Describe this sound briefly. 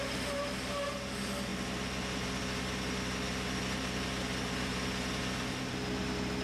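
Container wagons of a JR Freight train rolling slowly along a station platform and braking to a stop.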